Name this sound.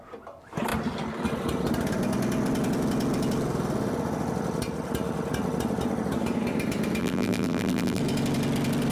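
chipper engine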